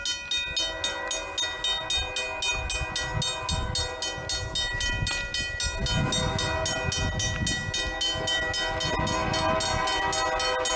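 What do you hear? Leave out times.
Railroad grade-crossing bell ringing with even, rapid strikes while the crossing signals are active for an approaching train.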